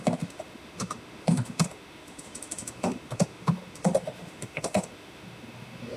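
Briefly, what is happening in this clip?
Typing on a computer keyboard.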